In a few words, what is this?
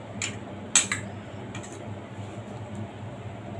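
ladle and pot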